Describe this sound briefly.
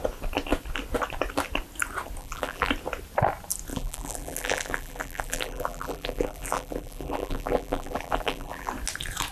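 Close-miked eating of a soft cream-filled bagel sandwich: repeated bites and chewing with wet mouth sounds and many short sharp clicks, picked up by a clip-on microphone near the mouth.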